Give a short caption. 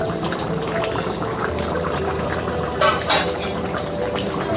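Chicken curry boiling hard in a steel kadai, a steady bubbling.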